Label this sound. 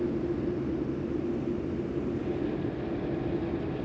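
jet engine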